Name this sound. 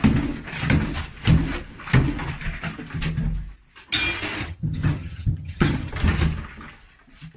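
watermelon smash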